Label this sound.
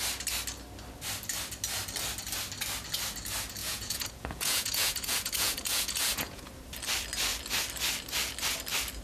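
spray bottle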